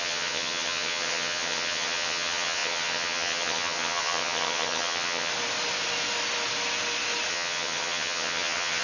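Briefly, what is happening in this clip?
Wastewater gushing steadily from a concrete drainage pipe into a river, a dense rushing noise with a steady hum underneath.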